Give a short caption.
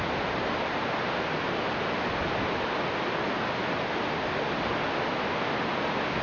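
Distant ocean surf heard from a clifftop: a steady, even wash of noise with no single wave breaks standing out.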